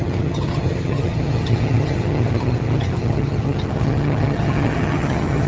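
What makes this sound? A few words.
vehicle engine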